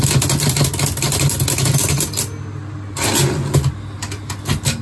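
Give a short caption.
Olivetti Lettera 25 manual portable typewriter being test-typed after its type slugs were cleaned: rapid clatter of keys and typebars striking the platen.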